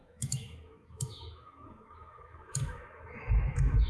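Computer mouse clicking: about four separate clicks spread over a few seconds, a right-click and menu selections while working in a code editor.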